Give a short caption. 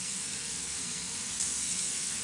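Steady hiss and sizzle of a pot heating on the stove, with two light knocks of a knife on a cutting board.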